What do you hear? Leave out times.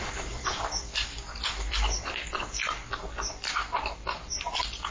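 Close-miked wet chewing and lip-smacking of a mouthful of rice and fish curry eaten by hand, many short sharp clicks in irregular succession. The squish of fingers mixing rice and curry on the plate joins in.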